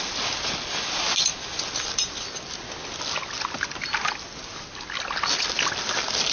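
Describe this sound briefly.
Water splashing and trickling.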